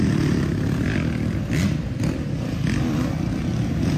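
Several racing dirt bike engines running hard as the bikes ride past on a dirt trail, with a few sharp clacks in between.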